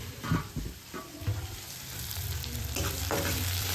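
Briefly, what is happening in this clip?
Chopped onion sizzling in hot oil in a kadhai while a steel spatula stirs and scrapes it around the pan, frying the tempering of cumin, bay leaf and chillies.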